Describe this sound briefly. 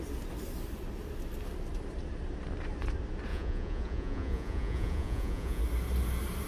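Town street traffic: car and coach engines running and moving slowly past, with a car horn sounding.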